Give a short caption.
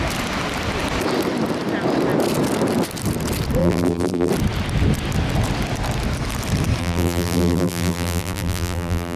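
Strong, gusty storm wind with rain on wet pavement, the wind buffeting the microphone.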